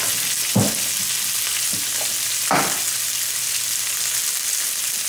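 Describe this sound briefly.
Diced onions and yellow peppers sizzling in oil and butter in a hot skillet, just starting to sauté, as a steady frying hiss.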